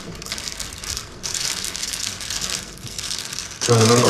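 Mahjong tiles being shuffled by hand on a tabletop: a continuous clatter of many small tile clicks. A man's voice begins at the very end.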